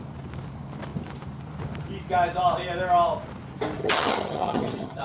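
A single sharp rifle shot about three-quarters of the way in, the loudest sound here, with a brief echoing tail; a voice is heard just before it.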